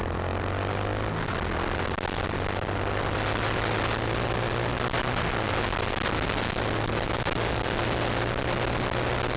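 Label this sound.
motorcycle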